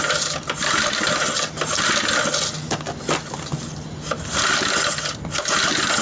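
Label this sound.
pull-start engine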